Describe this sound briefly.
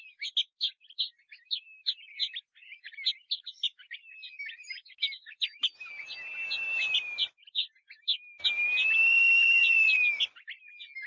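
Crested partridge (roul-roul) whistling its call.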